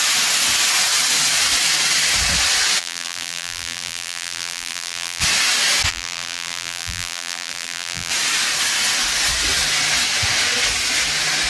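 Minced chicken and chopped vegetables sizzling steadily in a hot frying pan, with a few soft knocks as the mixture is stirred.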